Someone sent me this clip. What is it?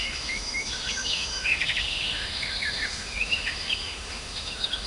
Soundscapes > Nature
AMBPark Park trail spring morning bird dominant FK Local
Recording done on a bench by a walking-running trail.
birds, nature, trail